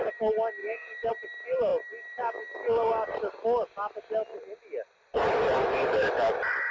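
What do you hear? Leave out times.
FM amateur-satellite downlink through the transceiver's speaker: short, garbled bursts of several operators' voices, with hiss from a weak signal in between. During one transmission a steady whistle tone sits under the voices.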